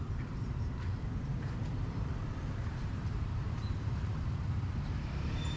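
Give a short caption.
Street traffic ambience: a steady low rumble of passing vehicles.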